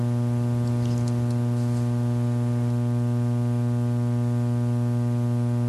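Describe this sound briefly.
Steady electrical mains hum with a buzzy stack of overtones on the countdown audio feed.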